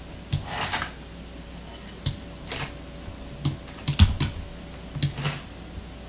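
Irregular, light clicks of a computer mouse and keyboard at a desk, about a dozen, with a small cluster a little after three and a half seconds in, over a faint steady hum.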